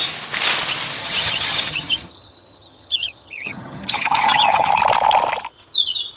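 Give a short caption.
Birds chirping throughout, over handling of small toy parts.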